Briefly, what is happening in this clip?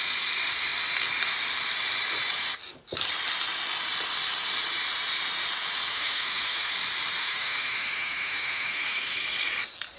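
Aerosol spray-paint can hissing in long continuous bursts as paint is laid on a wall.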